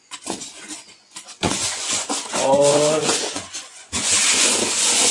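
Polystyrene packing insert rubbing and scraping against the inside of a cardboard carton as hands work it loose and pull it out. The loudest scraping hiss comes in the last second and a half.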